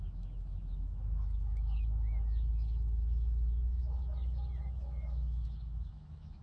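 Small birds chirping and warbling in short bursts over a low, steady rumble that swells about half a second in and eases near the end.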